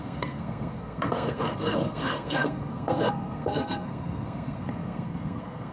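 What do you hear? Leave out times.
Wooden spatula scraping across the bottom of a metal wok in several quick strokes.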